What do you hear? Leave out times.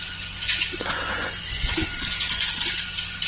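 Computer keyboard typing: an irregular run of faint, quick key clicks as a line of code is typed, over a low steady hum.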